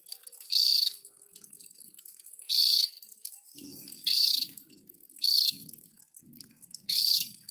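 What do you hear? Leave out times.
Caged Javan grey-throated white-eye (opior jawa) calling.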